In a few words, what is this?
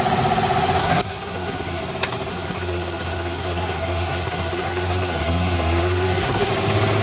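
engine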